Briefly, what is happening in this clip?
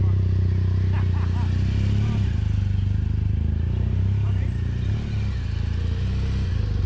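BMW GS adventure motorcycle pulling away and being ridden slowly around a cone course.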